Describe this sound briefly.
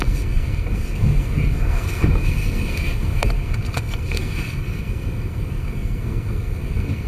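Steady low rumble of a car driving slowly over rough, broken pavement, heard inside the cabin: engine and tyre noise.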